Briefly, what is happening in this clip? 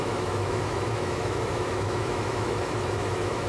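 A laminar flow hood's fan runs steadily: an even hum with airy noise.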